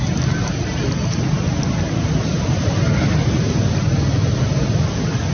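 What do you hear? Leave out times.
Steady low outdoor background rumble with a thin, constant high whine above it; no distinct events.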